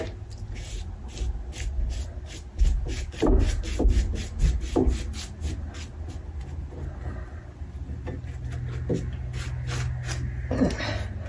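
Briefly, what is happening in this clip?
A paintbrush dabbing and brushing a glue-and-water mix onto a paper napkin laid over a glass jar, heard as a run of irregular soft taps.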